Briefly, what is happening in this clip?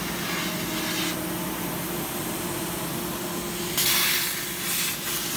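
CNC plasma cutter torch, run from a 65 A Hypertherm power supply, cutting metal sheet: a steady hiss with a low hum underneath and frequent short crackles.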